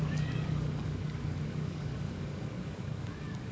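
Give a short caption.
A motor vehicle passing.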